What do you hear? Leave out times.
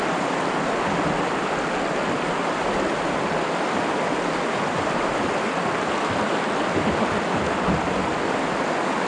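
Steady rushing of river water through a riffle, with a few brief light knocks.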